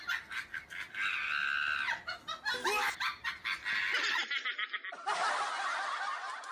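Bursts of dubbed laughter and snickering, of the kind laid over comedy skits, with a different sound clip cutting in abruptly about five and a half seconds in.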